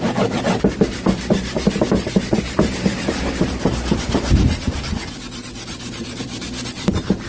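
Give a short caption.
Green scouring pad scrubbing soapy metal jackhammer parts in a parts-washing tub, in rapid back-and-forth strokes over a steady low hum.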